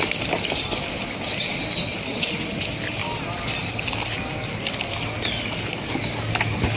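Rhesus macaques rummaging in a plastic crate of cut cucumber pieces and eating them: scattered small clicks, rustles and crunches, with a few short high chirps.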